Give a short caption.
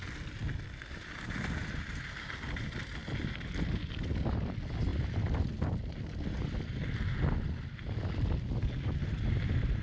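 Wind buffeting the microphone as a Diamondback Mission 2 mountain bike rolls down a dirt trail.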